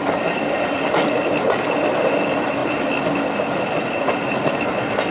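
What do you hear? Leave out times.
Railway coach wheels running over the track, heard from the leading coach of a propelled train, with irregular sharp clicks over the rail joints. A thin high squeal from the wheels keeps coming and going.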